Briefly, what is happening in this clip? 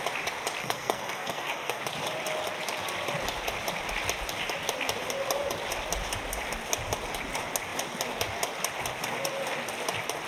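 Audience applauding steadily in a concert hall.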